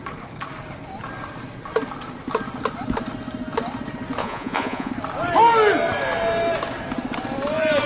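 A few light knocks, then one loud, sharp smack of a pitched baseball just before the middle, followed by loud shouted calls from the field that rise and fall in pitch.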